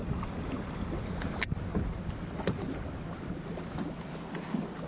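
Wind buffeting the microphone over water sounds around a small fishing boat, with a single sharp click about one and a half seconds in.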